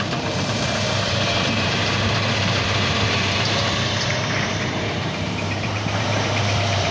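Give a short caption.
Hitachi EX200 hydraulic excavator's diesel engine running steadily under load while it digs rocky soil.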